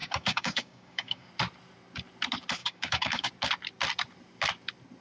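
Computer keyboard typing: quick runs of keystrokes broken by short pauses.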